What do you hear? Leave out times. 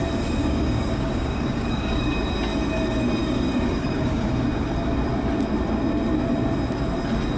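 Alstom Citadis low-floor tram passing close by: a steady rumble of wheels on rails with a motor whine.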